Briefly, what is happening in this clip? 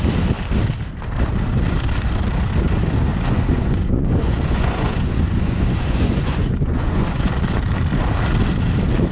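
Wind rushing over an action camera's microphone as a skier descends at speed, with a steady high hiss over a low rumble.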